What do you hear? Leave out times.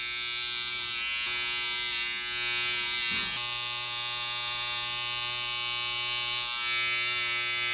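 Electric hair clippers running steadily with a constant motor buzz as they cut the hair at the nape of the neck over a comb, tapering the neckline.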